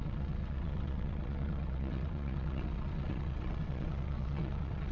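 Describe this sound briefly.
Linde forklift's engine running steadily, heard from the driver's seat in the cab.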